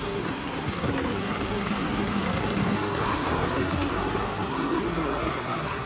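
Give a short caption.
Honda CB400 Super Four's inline-four engine, fitted with an aftermarket DEVIL exhaust, pulling away through traffic.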